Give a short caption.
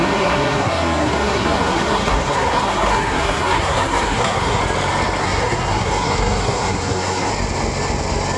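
1985 Jeep CJ7 engine on a Weber carburettor idling rough with a miss.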